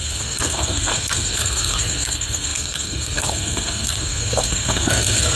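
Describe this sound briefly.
Close-miked eating sounds: wet clicks and smacks of chewing on fish curry and rice, with fingers working through the food, scattered irregularly throughout. A steady high-pitched whine sits underneath.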